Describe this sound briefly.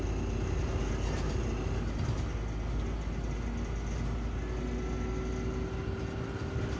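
London bus engine running, heard inside the passenger saloon.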